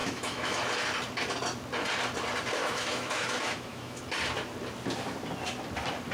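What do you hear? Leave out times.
Intermittent light handling sounds of a tarantula enclosure and its water dish being worked on.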